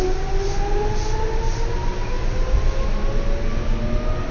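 Seibu 2000 series electric train running, heard from inside the passenger car: a rumble from the wheels with several traction-motor whine tones climbing slowly and steadily in pitch as the train gathers speed.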